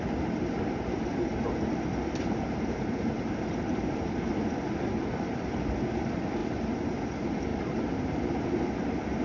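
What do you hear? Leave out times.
Thunderstorm: heavy rain falling steadily with a low rumble.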